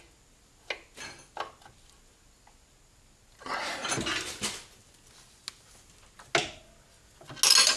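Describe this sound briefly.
Metal hand tools clinking and knocking against a lathe's drive pulleys and shaft as set screws are worked and the drive is reassembled. Scattered sharp clicks and clanks.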